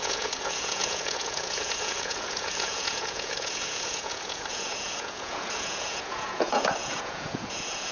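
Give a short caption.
Food frying in a pan on a homemade solar cooker: a steady sizzle.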